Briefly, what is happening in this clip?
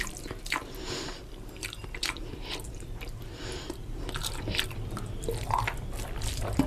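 Close-miked wet chewing and lip smacking of a mouthful of oily mutton fat curry and rice, with the squish of fingers mixing the rice into the curry.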